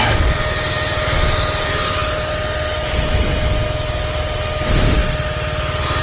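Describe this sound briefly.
KTM 300 TPI two-stroke dirt-bike engine idling.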